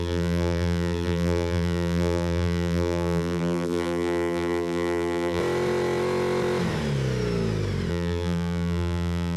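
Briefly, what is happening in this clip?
Honda VF1000 V4 motorcycle engine in a buggy frame, running and being revved over and over.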